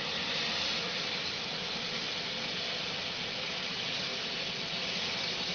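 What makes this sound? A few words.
motorcycle engine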